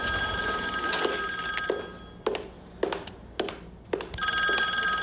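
An old telephone ringing: two rings of about two seconds each, with a pause of about two seconds between them. Soft knocks come about twice a second during the pause.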